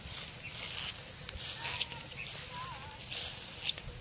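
Steady high-pitched chorus of insects, like crickets, with two faint short wavering whistles about one and a half and two and a half seconds in, over a low rumble.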